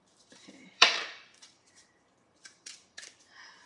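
Tarot cards being handled: one sharp snap about a second in, then a few light clicks near the end.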